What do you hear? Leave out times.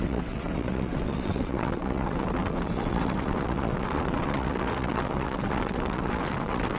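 Wind rushing over the microphone with the engine and road noise of a moving motorcycle or scooter.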